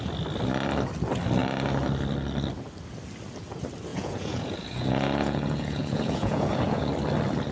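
Fishing boat's diesel engine running, its pitched drone swelling in two stretches of a couple of seconds each with a dip between, while the boat gets ready to pull out. Wind on the microphone underneath.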